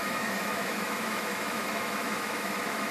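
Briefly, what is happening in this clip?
MAHO MH 700 C CNC universal milling machine running under program control, its motors and axis drives making a steady whine over a mechanical hum.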